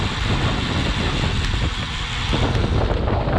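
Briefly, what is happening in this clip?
Wind buffeting the microphone of a bike-mounted action camera at riding speed, a steady loud rush heaviest in the low end.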